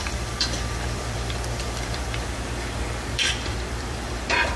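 A few sharp metal clicks as a wire spider skimmer full of fried chicken knocks against the rim of the frying pot while the oil drains, the loudest about three and a half seconds in and a quick cluster near the end. A low steady hum runs underneath.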